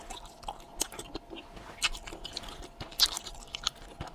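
Close-up chewing of a soft candy: irregular wet mouth clicks and smacks as it is bitten and worked in the mouth.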